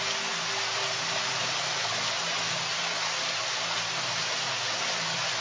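Waterfall rushing, a steady even roar of falling water, with a low steady hum underneath.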